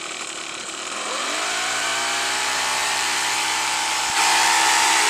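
Hangkai 3.6 hp two-stroke outboard motor revving up from idle about a second in and holding at a higher speed, with a further jump in loudness a little past halfway. A small amount of throttle is what gets its cooling water pumping out.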